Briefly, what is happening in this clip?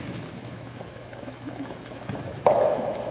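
A volleyball being struck and bouncing on a wooden gym floor, echoing in the hall.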